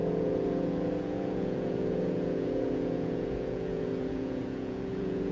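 Upright piano's final chord held and ringing out, a steady cluster of notes slowly fading away.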